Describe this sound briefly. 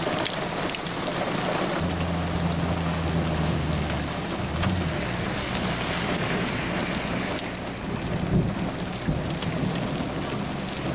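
Heavy rain pouring down and pelting the ground and flood water in a steady, dense hiss.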